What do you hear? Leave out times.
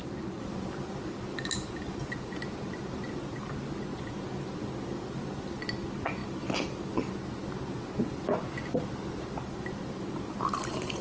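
A person slowly drinking icy salt water from a glass.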